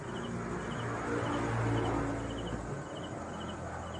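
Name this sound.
cricket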